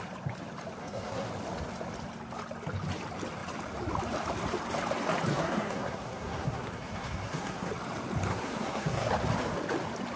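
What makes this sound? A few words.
waves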